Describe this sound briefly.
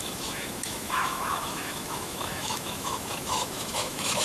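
Scattered quacking of ducks and calls of geese, with a few sharp clicks in between.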